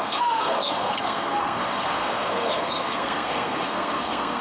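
Outdoor poolside ambience: a steady background murmur with short, high bird chirps scattered throughout and a brief gliding call about half a second in.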